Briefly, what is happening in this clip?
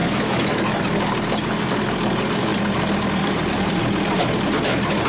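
Yanmar backhoe's diesel engine running steadily close by, with light ticking on top.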